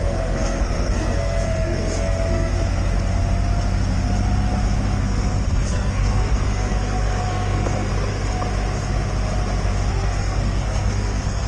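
Belarus tractor's diesel engine running steadily under load as it tows a stuck UAZ Patriot through deep mud ruts, with a slightly wavering engine pitch.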